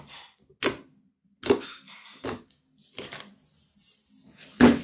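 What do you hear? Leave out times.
Thick slime being kneaded, folded and poked by hand.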